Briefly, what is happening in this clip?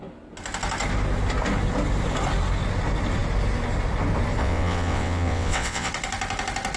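Hydraulic rock breaker on a Case backhoe loader's arm hammering rock in a fast, continuous rattle, over the machine's diesel engine.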